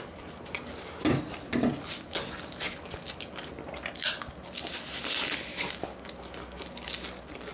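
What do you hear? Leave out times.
Close-miked chewing and biting: a person eating a crispy battered corn dog and tteokbokki.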